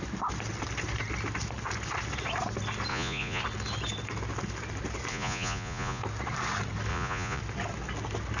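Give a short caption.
Muscovy ducklings feeding: scattered short high peeps, with occasional sharp clicks of bills pecking at a metal feed pan.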